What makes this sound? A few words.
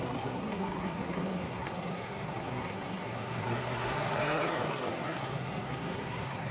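truck engine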